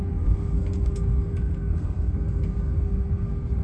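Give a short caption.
Cabin noise of an Airbus A319 rolling slowly off the runway just after landing: a steady low rumble from the engines and the wheels on the pavement, with a steady hum running through it and a few faint clicks.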